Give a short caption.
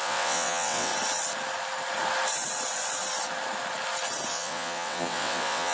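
Bench-top narrow-belt sander running with a steady motor hum, its abrasive belt rasping against an antler tube held to it by hand. The rasping comes and goes as the piece is pressed on and eased off.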